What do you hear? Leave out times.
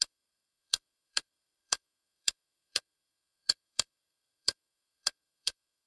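Kodi menu navigation clicks.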